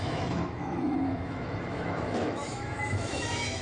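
Roller coaster train running along its track, with a steady rumble of wheels on rail.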